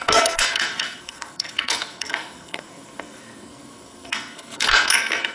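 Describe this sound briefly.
Metal wrench clicking and clinking against an outboard carburetor's mounting nut in bursts of short strokes, with brief pauses between, as the nut is snugged down.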